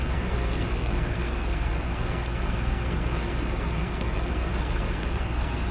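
Colored pencil rubbing faintly and steadily on hot-press watercolor paper as color is layered in with shading strokes.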